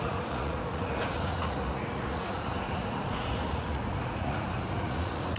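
A Yamaha Road Star 1600's air-cooled V-twin idling, a steady low rumble, with a few light clicks and a sharper one near the end.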